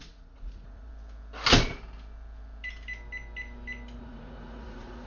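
Kenmore over-the-range microwave: its door shut with a loud knock about one and a half seconds in, then a quick string of short keypad beeps as the cooking time is entered, and the oven starts running with a steady low hum.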